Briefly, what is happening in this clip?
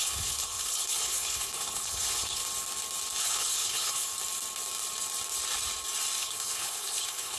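Stick (MMA) welding arc from a 2.5 mm Chem-Weld 8200 rutile-basic electrode.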